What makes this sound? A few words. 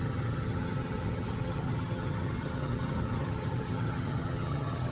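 appliance hum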